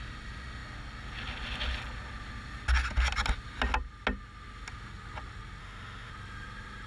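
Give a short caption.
ATV engine running steadily as the quad rolls along a gravel track at low speed.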